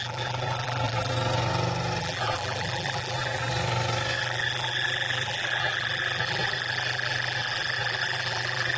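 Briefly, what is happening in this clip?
Scroll saw running, its blade cutting through a double-stacked wooden blank.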